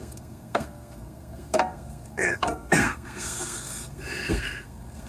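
A person's short grunts and breaths, with a few sharp knocks in between.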